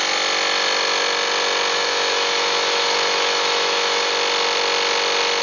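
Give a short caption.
Campbell Hausfeld FP2028 1-gallon 120 V air compressor running steadily, its pump filling the tank as the tank pressure climbs from about 80 to about 100 psi.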